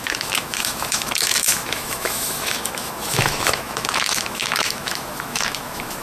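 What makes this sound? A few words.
plastic bag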